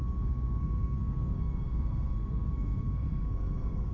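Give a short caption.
Boeing 737 MAX 8's CFM LEAP-1B turbofan engines spooling up to take-off thrust, heard from inside the cabin.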